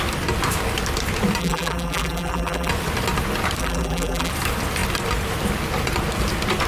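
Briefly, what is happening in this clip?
Raindrops tapping irregularly on window glass and plinking in an empty bucket, over a steady low hum of city traffic.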